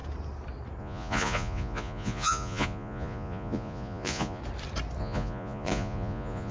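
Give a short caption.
Axe chopping firewood.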